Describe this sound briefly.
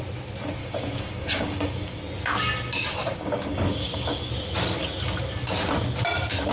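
Steel spoon stirring a wet vegetable bhaji in a metal kadhai, just after water has been added, with irregular clinks and scrapes of the spoon against the pan.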